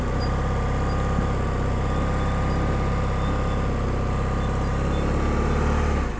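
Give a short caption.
BMW F800GS parallel-twin engine running at low, steady revs under slow, clutch-controlled riding.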